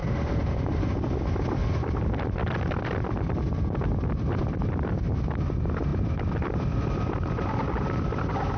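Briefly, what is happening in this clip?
Scooter under way: wind buffeting the microphone over the steady drone of the engine, whose pitch drifts gently up and down.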